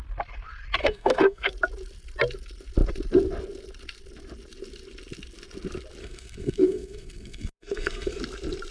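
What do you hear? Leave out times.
Water slapping and splashing around a camera at the sea surface.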